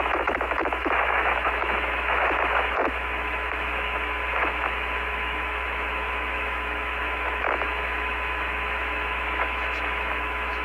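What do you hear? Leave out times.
Steady, narrow-band radio hiss of the Apollo 15 lunar-surface air-to-ground voice channel, with a faint constant tone underneath.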